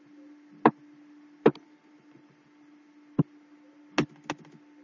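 Five separate, sharp clicks from a computer keyboard, spaced irregularly about a second apart while code is edited. A faint steady hum sits under them.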